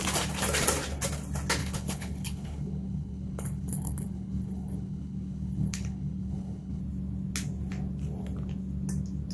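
Small plastic pizza-sauce pouch from a Lunchables kit crinkling as it is opened and squeezed out, with a burst of rustling in the first second and scattered small clicks and taps after. A low steady hum runs underneath.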